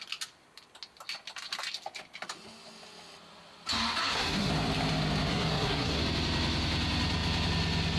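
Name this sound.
car engine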